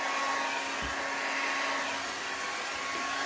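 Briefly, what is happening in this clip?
Hand-held hair dryer switched on and running steadily.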